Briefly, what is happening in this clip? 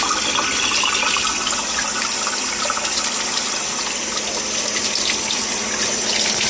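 Kohler Embrook 1.28-gallon-per-flush toilet refilling after a flush: water runs steadily into the tank and bowl, with a faint wavering tone from the fill valve.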